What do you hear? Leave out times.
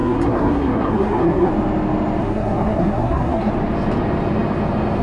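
Solaris Urbino 18 articulated city bus running, a steady mechanical drone with an even whine held through most of it.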